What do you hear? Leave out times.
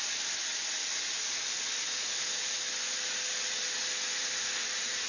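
TGQ 160 stone cutting machine's large circular saw blade cutting a stone block under water spray: a steady, loud hissing rush with a faint steady motor hum under it.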